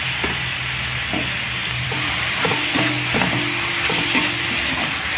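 Raw pork cubes sizzling steadily in hot oil in a metal wok, with scattered scrapes and clicks as they are stirred.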